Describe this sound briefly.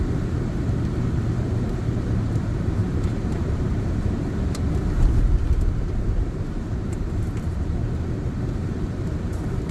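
Car driving on a wet road, heard from inside the cabin: a steady low rumble of engine and tyres, with a few faint clicks.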